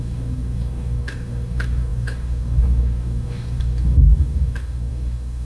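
A hand lighter clicked several times, sharp single clicks about half a second apart and then more spread out, as it is tried on a candle that won't light. A dull thump about three and a half seconds in, over a steady low hum.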